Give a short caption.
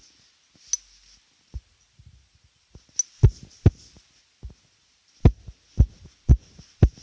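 Fingertip taps and thumps on a phone's touchscreen, picked up through the phone's own microphone while drawing: irregular dull knocks, some single and some in quick runs of three or four, with a faint scratchy hiss between them.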